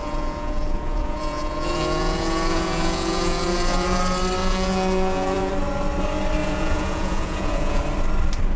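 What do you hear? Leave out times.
Race car's engine heard from inside the cockpit under hard acceleration, its pitch climbing steadily in third gear.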